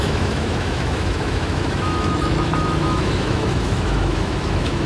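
Diesel coach engine running steady and low as the bus creeps forward in slow, jammed traffic.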